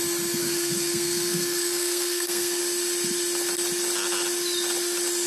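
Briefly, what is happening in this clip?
Electric drive motor of an RC rock crawler whining at a steady, unchanging pitch.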